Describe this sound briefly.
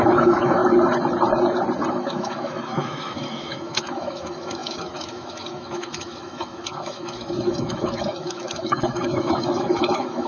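Scuba diver's exhaled bubbles gurgling and rushing, heard underwater, in two long surges.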